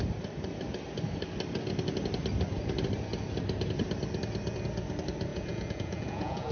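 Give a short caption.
Wind and road noise from a moving scooter, with the motors of nearby scooters and traffic, and muffled voices.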